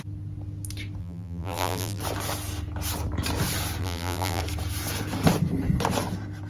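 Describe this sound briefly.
Cardboard product box being picked up and turned over in the hands, rubbing and scraping softly against skin and the table, with a few small knocks.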